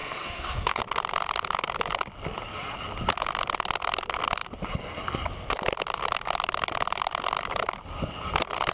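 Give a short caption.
Wind rushing over a handlebar-mounted camera's microphone as a bicycle rides a dirt jump trail, with tyre noise on the dirt and brief knocks from the bike over bumps and landings.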